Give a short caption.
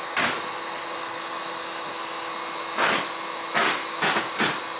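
Heat gun blowing steadily with a constant motor hum while vinyl boat wrap is heated and smoothed.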